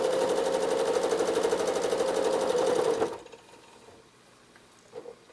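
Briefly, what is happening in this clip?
Janome Horizon 7700 sewing machine stitching free-motion quilting, running in four spells with short stops between them; the long middle spell is a little quieter.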